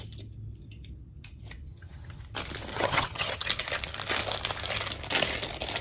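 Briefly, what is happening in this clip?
Thin plastic packaging bag crinkling as it is handled and torn open.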